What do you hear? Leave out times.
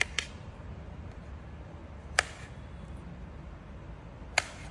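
Kitchen knife chopping through dragon fruit onto a plastic plate: about ten sharp taps at irregular intervals, some in quick pairs or threes, over a low steady hum.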